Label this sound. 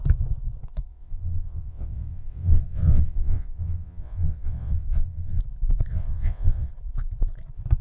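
dog chewing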